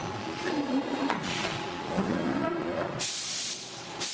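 HMT 3.0ECNC-MS all-electric CNC tube bender running a bend cycle on a metal tube. Its motors whine in short tones that shift in pitch, and there are bursts of hissing, the loudest lasting about a second near the end.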